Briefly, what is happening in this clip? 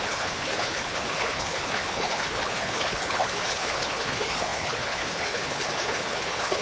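Shallow rocky stream running over stones and small riffles.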